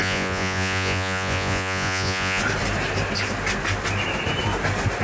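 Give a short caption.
Metal spoon stirring yeast liquid into a well of flour on a countertop: faint scratching and scraping with scattered light clicks.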